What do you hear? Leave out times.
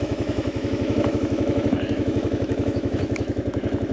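Kawasaki KLR motorcycle engine running on the road, mixed with the rushing hiss of wind and tyres on wet pavement.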